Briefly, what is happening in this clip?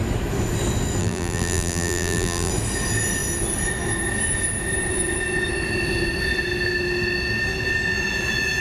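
Freight train cars rolling past: a steady low rumble of steel wheels on the rails.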